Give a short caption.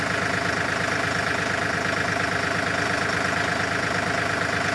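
Tractor engine idling steadily, an even mechanical drone with no change in speed.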